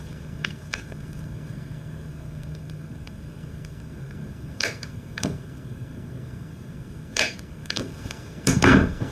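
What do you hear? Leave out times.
Rotary leather punch pliers snapping through a leather strap as stitch holes are punched.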